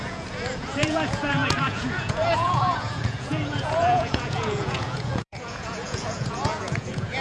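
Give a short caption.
Chatter and calls of people on the beach courts, with occasional short slaps of a volleyball being bumped and set during a rally.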